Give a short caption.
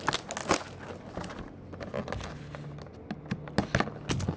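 Plastic shrink-wrap on a cardboard trading-card box crackling as it is slit with a box cutter and pulled open. Many irregular sharp clicks and taps come from handling the box.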